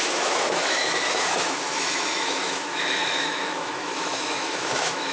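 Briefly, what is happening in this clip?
A person breathing hard close to the microphone, with snorting, whistly breaths that swell and fade.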